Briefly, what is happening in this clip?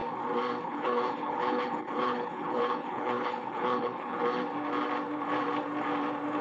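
1950s pillar drill starting suddenly and running in its high-torque gear, a twist drill boring into thick steel.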